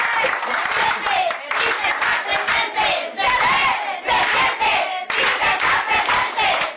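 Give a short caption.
A crowd applauding and cheering.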